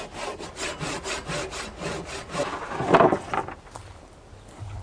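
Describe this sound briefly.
Japanese handsaw cutting an angled cut through a square wooden beam by hand, in quick, even strokes.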